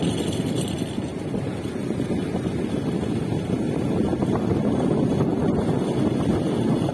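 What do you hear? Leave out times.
Steady rush of wind over the microphone of a moving motorcycle, mixed with the bike's road noise.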